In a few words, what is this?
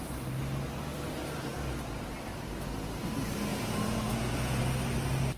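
road traffic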